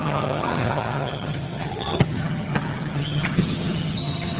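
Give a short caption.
Live indoor basketball game: a ball bouncing and dribbling on a hardwood gym floor, with repeated sharp knocks, short high squeaks and players' voices echoing in a large hall.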